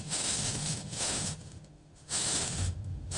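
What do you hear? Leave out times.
Rustling and swishing of a sheer chiffon saree as it is shaken out and spread by hand, in several spells with short quiet gaps between.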